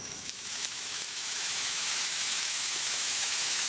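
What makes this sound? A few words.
sizzling water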